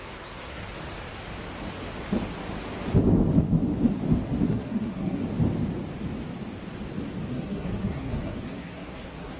Yonghe, New Taipei City - Heavy thundery showers
Heavy thundery showers, Sony ECM-MS907, Sony Hi-MD MZ-RH1